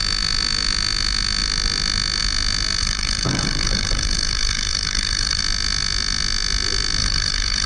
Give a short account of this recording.
Berlin Bürknerstr., house entrance, defective electric device buzzing, (Sony PCM D50, Primo EM172)